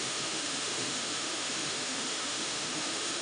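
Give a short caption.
Chicken sizzling on a hot ridged grill pan over a butane stove, a steady hiss while the pieces are basted.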